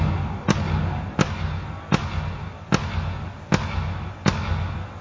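A single drum struck at an even, slow pace, about eight sharp hits, one every three-quarters of a second, as a drum is checked at a soundcheck. A steady low hum sits underneath.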